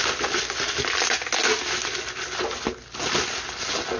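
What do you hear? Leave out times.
Packing material crinkling, crumpling and tearing as a wrapped item is unwrapped by hand, with sharp rustles and clicks throughout.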